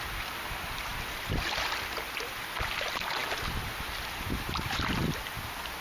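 A large hooked rainbow trout thrashing and splashing at the surface of a river, in several irregular bursts, with wind rumbling on the microphone.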